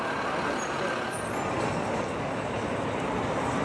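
Busy city street traffic noise, steady and loud, with a heavy vehicle such as a bus or truck running close by.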